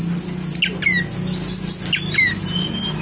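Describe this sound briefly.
Dark-necked tailorbird calling.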